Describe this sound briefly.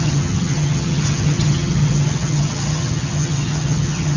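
Steady low rumble of road traffic, with a constant high hiss above it and a few faint ticks.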